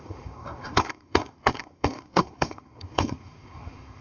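A volley of about seven shotgun shots in quick succession from several hunters firing at Canada geese coming in to land, the shots spread over about two seconds with the last a little apart.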